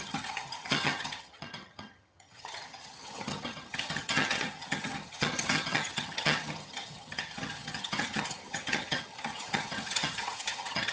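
Hand-cranked stainless steel food mill turning, its blade scraping against the perforated disc as it purées fried green peppers: a continuous run of short metallic scraping strokes, with a brief break about one and a half seconds in.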